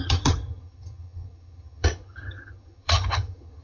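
Five small sharp clicks from the parts of an opened MacBook Air being handled: ribbon-cable connectors being fitted and pressed down onto the logic board. The clicks come as a pair near the start, a single one about two seconds in and another pair about three seconds in.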